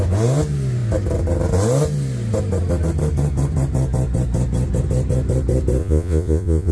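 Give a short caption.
Rotary engine of a third-generation Mazda RX-7 revved in four quick blips.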